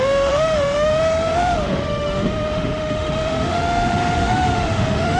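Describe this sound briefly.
FPV freestyle quadcopter's electric motors and propellers whining, the pitch rising and falling with the throttle.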